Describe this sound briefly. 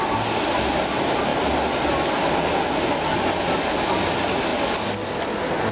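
Steady rush of small surf waves breaking and washing on a sandy beach, with wind rumble, and faint voices in the background.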